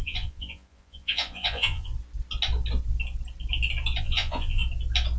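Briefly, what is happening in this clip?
Computer keyboard typing.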